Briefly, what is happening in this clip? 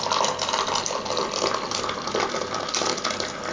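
Hot water from a countertop water dispenser running in a thin, steady stream into a glass mug, splashing onto chocolate malt powder as the mug fills.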